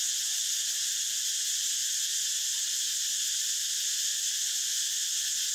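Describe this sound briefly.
Cicadas buzzing in one steady, unbroken high-pitched drone.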